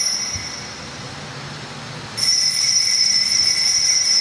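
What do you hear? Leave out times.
Altar bell ringing with a steady, high, piercing tone at the elevation of the chalice during the consecration.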